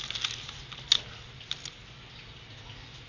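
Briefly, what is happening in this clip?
Dry sand-cement crumbled and squeezed by hand, with loose grit pouring and pattering onto a metal tray. Among the soft sprinkling are a few sharp crunches.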